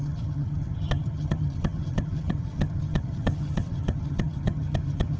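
Manual permanent-makeup hand tool with a 14-pin flex flat shading needle tapping pigment into a practice skin: light, sharp clicks at a steady rate of about three a second, starting about a second in. This is hand-method stippling for powder or ombre brows.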